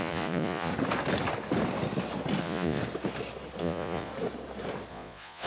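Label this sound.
footsteps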